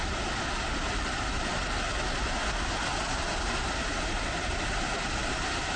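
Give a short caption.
Baltic Sea surf breaking on the beach.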